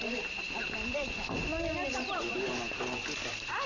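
Several people's voices talking over one another, no single speaker clear, over a steady high-pitched whine.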